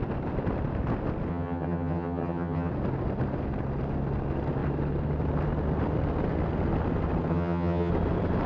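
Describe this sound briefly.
BMW K75's three-cylinder engine pulling steadily at road speed, with wind rushing over the microphone.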